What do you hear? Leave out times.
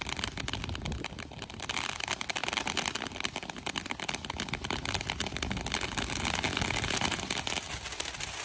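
Phantom Storm Runner ground fountain firework burning: a continuous loud rushing spray of sparks, thick with fast crackling.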